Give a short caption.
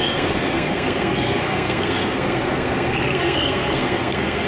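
Small birds chirping in short, scattered calls over a steady low background rumble.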